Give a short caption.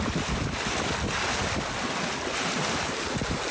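Water rushing and splashing along the hull of a heeled sailboat under sail, with wind buffeting the microphone in uneven gusts.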